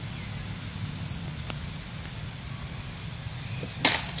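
Steady insect buzzing in high, even tones over a low hum, with one short, sharp noise near the end.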